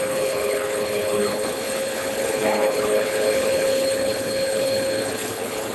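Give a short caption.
Bagless upright vacuum cleaner running while being pushed over a rug and a hardwood floor: a steady motor whine over airflow noise, its note shifting slightly a few times.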